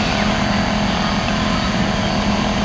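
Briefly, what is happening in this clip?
Scattered short bird chirps over a steady low hum.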